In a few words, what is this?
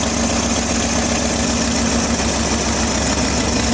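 motorcycle engine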